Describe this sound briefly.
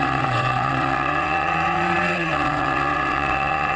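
Hyosung Karion 125 cc motorcycle engine accelerating hard from a standstill.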